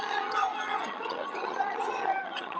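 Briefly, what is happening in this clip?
Several voices shouting over one another, typical of coaches and teammates yelling instructions at a wrestling match.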